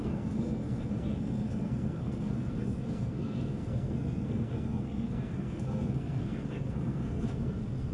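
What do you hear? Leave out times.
Steady rumble of a railway passenger coach running at speed, heard from inside the carriage.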